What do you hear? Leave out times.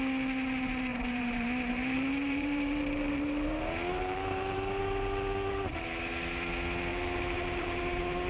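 Yamaha R6 sport bike's inline-four engine at high revs on track, running loud and steady.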